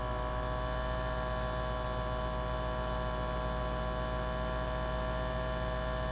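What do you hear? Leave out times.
A steady, unchanging motor-like hum with several fixed tones, holding one pitch and one level throughout.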